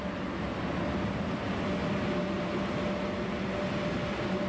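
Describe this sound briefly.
Electric locomotive running along the tracks and passing close by: a loud steady running noise.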